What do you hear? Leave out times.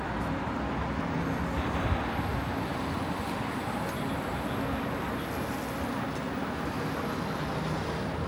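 Fog cannon truck running: a steady, very loud rushing blast from its mist-blowing fan, over a steady low engine hum.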